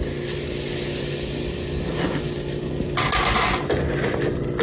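Metal spoon clinking and scraping against a frying pan as butter is knocked off it: a quick run of clinks about three seconds in and a single clink near the end, over a faint steady hum.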